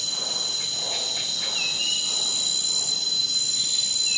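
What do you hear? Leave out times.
Steady high-pitched drone of an insect chorus.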